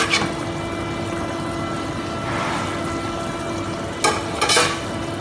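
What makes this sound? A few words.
ladle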